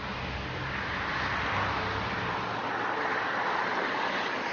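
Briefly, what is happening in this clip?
Road traffic on a multi-lane street.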